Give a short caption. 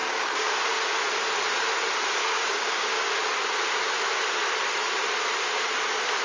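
Steady hum of many honey bees from an open colony, buzzing evenly without a break. The beekeeper hears it as the roar of a queenless colony, not the sound of a normal hive.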